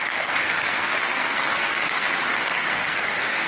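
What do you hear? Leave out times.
Steady rain falling, a dense, even hiss of drops.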